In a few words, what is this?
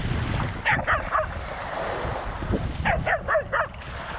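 dog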